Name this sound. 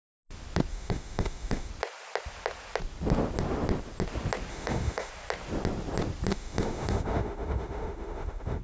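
clicks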